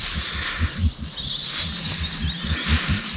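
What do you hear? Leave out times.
Wild birds chirping in quick repeated trills, over a faint, irregular low rumble.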